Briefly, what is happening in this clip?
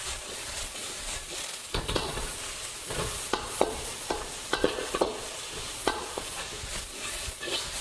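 Garlic, ginger, shallots and lemongrass sizzling in hot peanut oil in a wok, with a metal spatula scraping and clicking against the wok as they are stir-fried and tossed.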